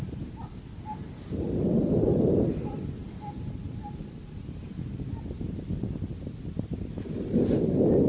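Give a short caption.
Wind buffeting the camera microphone in long gusts.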